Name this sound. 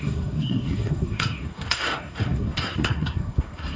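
hand tools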